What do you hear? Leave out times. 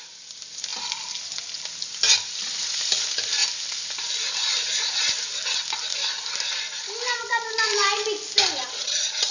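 Chopped garlic tipped into hot coconut oil with ginger, sizzling as it fries in a wok while a spatula stirs and scrapes against the pan with frequent clicks.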